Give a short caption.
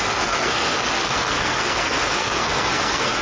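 Steady rain falling, an even unbroken hiss of drops with no let-up.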